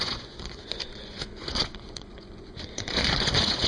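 Plastic packaging crinkling and crackling as it is handled, with scattered clicks, becoming a dense, louder rustle about three seconds in.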